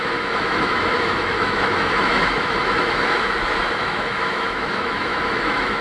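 Bajaj Pulsar 150 motorcycle ridden at a steady speed: a steady rush of wind and road noise over the running single-cylinder engine.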